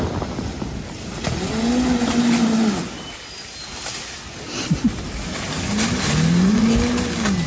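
An animal calling: two long, low calls that rise and fall in pitch, about four seconds apart, then a fainter, shorter one near the end.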